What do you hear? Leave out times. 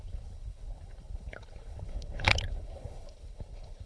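Muffled underwater sound through a waterproof camera housing: a low rumble of moving water with gurgling, broken by a few sharp splashes.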